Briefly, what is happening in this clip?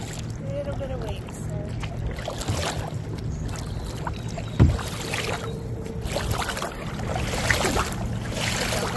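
Water splashing and sloshing around a paddleboard.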